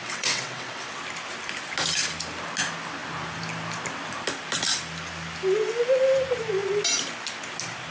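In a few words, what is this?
cutlery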